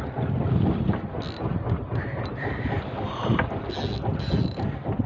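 Wind buffeting the microphone on a small boat at sea, a dense uneven rumble with faint sea noise under it.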